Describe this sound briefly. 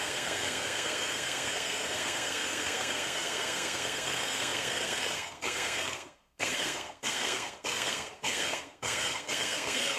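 Electric stick (immersion) blender driving its chopper-bowl attachment, running steadily with a high whine as it purées banana, cocoa and milk.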